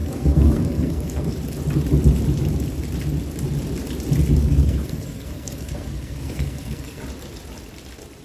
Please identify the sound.
Sound effects > Natural elements and explosions
THUN-Samsung Galaxy Smartphone, CU Rolls, Rumbles Nicholas Judy TDC
Thunder rolls and rumbles.
Phone-recording, roll, rumble, thunder